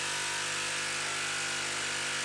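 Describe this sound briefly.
Brushless Ryobi HP cordless jigsaw running continuously as it cuts through a 2x4 on orbital setting 1, the blade stroking steadily through the wood.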